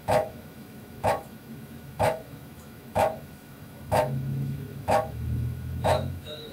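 A leaking kitchen faucet dripping: single water drops fall into a stainless steel sink as faint, regular plinks, about one a second, eight in all.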